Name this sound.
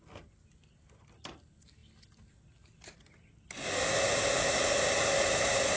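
bubble gun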